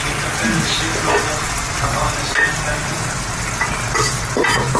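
Cooked meat being tipped from an aluminium pot into a pan of pumpkin and scraped out with a wooden spatula: several short scrapes and knocks over a faint, steady sizzle of frying.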